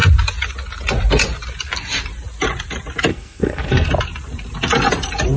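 Keys jangling, with scattered clicks and knocks from handling them in the cabin of a Toyota AE86 as the key is brought to the ignition. A low steady hum starts near the end.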